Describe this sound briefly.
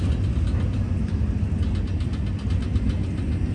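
Engineering work train running past with a steady low rumble and fast clicking.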